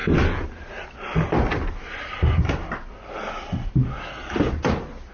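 Footsteps going up old wooden stairs: a series of dull wooden thuds, roughly one a second, with the boards knocking and creaking under each step.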